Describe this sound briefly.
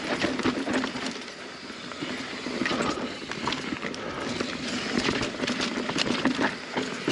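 Mountain bike rolling fast down a rough dirt trail: steady tyre noise on dirt and leaves, with the bike rattling and clattering in frequent sharp clicks and knocks over roots and rocks.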